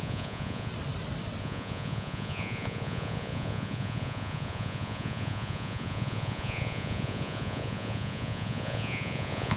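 Outdoor ambience: a steady low rumble under a constant high thin whine, with three short falling chirps about two, six and nine seconds in.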